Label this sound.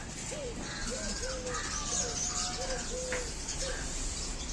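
animal call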